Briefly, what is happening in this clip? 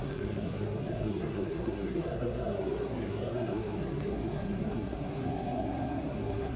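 Interior ride noise of a New Flyer DE60LFR diesel-electric hybrid articulated bus under way, its Cummins ISL six-cylinder diesel and Allison EP50 hybrid drive running under a steady rumble.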